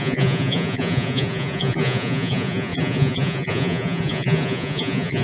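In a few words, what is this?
computer mouse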